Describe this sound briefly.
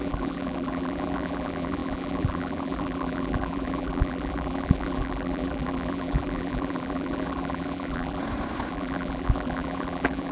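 A steady low mechanical hum with a handful of faint clicks scattered through it.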